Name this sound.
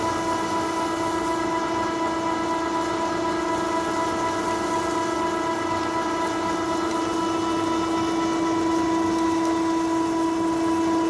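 drill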